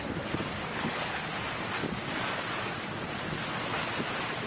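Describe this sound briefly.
Churning, foaming water rushing in a steady, even noise.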